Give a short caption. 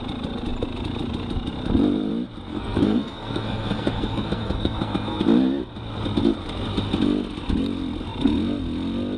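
2018 Husqvarna TX300 two-stroke dirt bike engine running under way on the trail. The throttle is chopped and opened again a few times, so the revs dip and climb back up.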